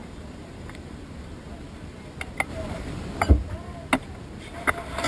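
Scattered sharp clicks and knocks over a faint low rumble, starting about halfway through and coming closer together near the end.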